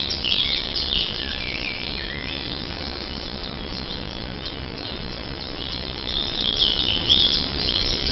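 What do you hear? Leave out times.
Birds chirping and singing, with many short high calls and fast trills overlapping. They come in spells with quieter stretches between, over a faint steady hiss.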